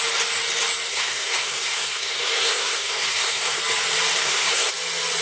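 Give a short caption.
Electric angle grinder grinding down old welds on a steel disc-harrow hitch pin to prepare them for re-welding: a steady motor whine over a harsh grinding hiss.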